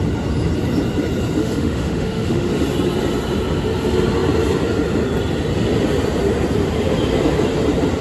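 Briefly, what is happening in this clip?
JR West Special Rapid electric train moving out along the platform.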